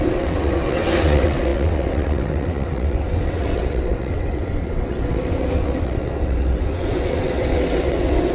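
Electric RC drift car (MST RMX 2.0 rear-wheel-drive chassis) sliding on smooth concrete, its motor whining up and down in pitch with the throttle over a steady low hum.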